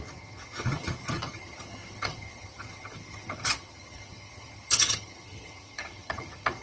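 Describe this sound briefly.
Irregular clicks and light knocks of a screwdriver and plastic and metal parts as a Sharp radio-cassette player is taken apart to free its circuit board.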